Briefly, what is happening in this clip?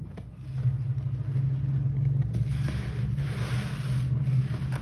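Natural sea sponges squeezed by a gloved hand in a bucket of sudsy water.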